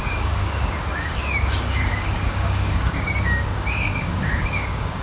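Small songbird singing in short twittering phrases and whistled chirps for about five seconds, over a steady low rumble.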